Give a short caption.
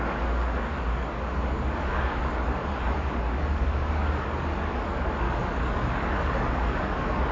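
Strong wind blowing, with a steady low rumble and a mixed wash of road traffic from cars passing below.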